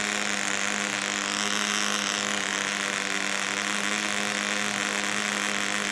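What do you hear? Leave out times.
PAW 55 two-stroke model diesel engine running steadily at high speed while being run in, a loud, even high-pitched buzz with no change in pitch.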